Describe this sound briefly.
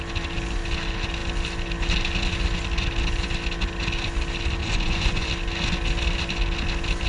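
Motorboat engine running at a steady pitch while under way, with wind rumbling on the microphone.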